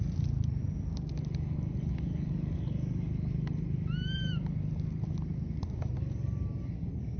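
A baby monkey gives one short cry about four seconds in, its pitch rising and then falling. A steady low rumble runs underneath, with a few faint clicks near the start.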